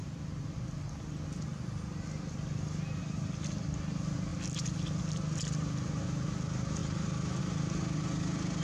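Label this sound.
vehicle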